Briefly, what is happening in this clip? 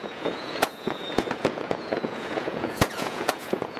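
Many fireworks going off across a town: a dense, unbroken stream of bangs and crackles from rockets and firecrackers.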